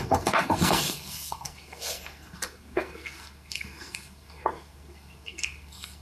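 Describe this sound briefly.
A cat chewing on matatabi (silver vine) fruit.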